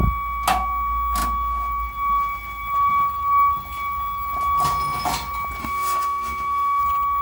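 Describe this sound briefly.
Steady high-pitched test tone with a fainter overtone, from the audio tone of a B&K Precision 1251 NTSC pattern generator.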